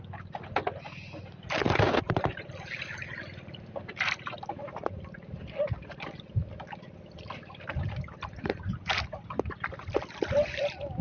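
Water splashing and dripping, with a quick cluster of sharp splashes about two seconds in and scattered smaller splashes and drips after it.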